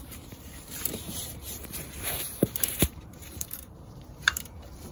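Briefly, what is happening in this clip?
Ratchet wrench clicking through repeated short strokes on a bolt.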